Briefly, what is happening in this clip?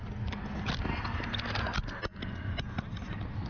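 Steady wind and road rumble from riding on a road bicycle.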